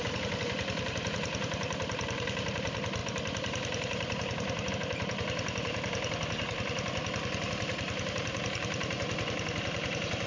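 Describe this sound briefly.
Two-wheel hand tractor's single-cylinder diesel engine running steadily under load as it pulls an implement through paddy mud.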